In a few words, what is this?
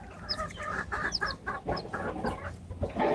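chicken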